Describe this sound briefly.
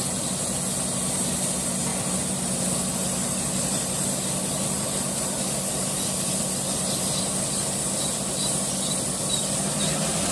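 Diesel locomotives hauling a grain train, moving slowly with their engines running in a steady low drone that grows gradually louder as they draw near.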